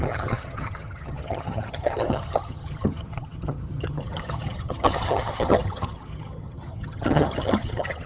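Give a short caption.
Water splashing and sloshing at a boat's side as a hooked jack crevalle thrashes at the surface and is grabbed by hand, with irregular splashes and knocks throughout.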